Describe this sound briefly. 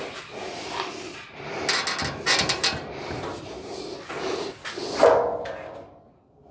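Irregular knocks, clunks and scrapes of a steel pickup bed's panels being shifted and fitted by hand.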